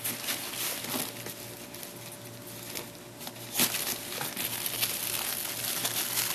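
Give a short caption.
Crinkling and rustling of a softbox's silver metallic lining as hands work inside it, tying ties onto the PVC pipe ribs, in irregular bouts with short pauses between.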